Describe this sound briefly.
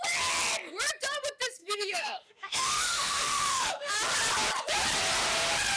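Several girls screaming and shrieking with laughter close to a webcam microphone. Short choppy shrieks come first.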